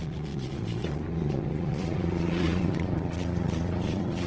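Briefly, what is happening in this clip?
Hand brush scrubbing the soapy, grimy engine casing of a Honda CD70 in quick scratchy strokes.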